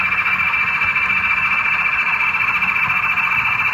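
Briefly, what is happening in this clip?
Model diesel locomotives running: a steady droning hum with a constant high whine.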